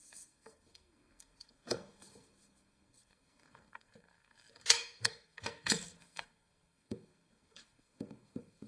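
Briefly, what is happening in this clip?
Metal parts of a Textima industrial sewing machine's presser-foot lifter and latch clicking and clacking as the mechanism is worked by hand.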